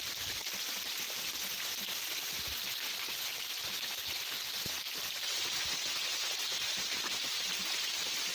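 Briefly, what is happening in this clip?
Steady rain falling on tree leaves and a tiled roof, with water running off the roof edge: an even hiss with scattered patter of drops.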